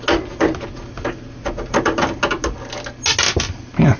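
A run of small, sharp clicks and taps as a screwdriver and a loose screw knock against the plastic back panel of a Power Macintosh all-in-one computer, the loudest about three seconds in.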